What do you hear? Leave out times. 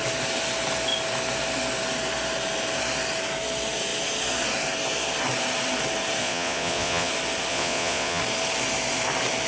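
Shark vacuum running with its crevice tool: a steady rush of air with a constant whine, over a continuous crunchy crackle of foil confetti and sequins being sucked up.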